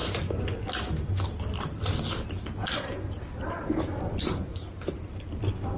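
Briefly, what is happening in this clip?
Chewing and biting of steamed momo dumplings, with scattered sharp clicks of a metal fork against the plate and sauce bowl.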